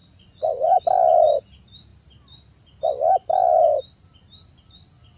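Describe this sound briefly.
Spotted dove (tekukur) cooing.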